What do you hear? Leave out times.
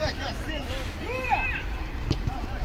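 Footballers shouting and calling to each other across the pitch during play, with a few sharp knocks of the ball being kicked.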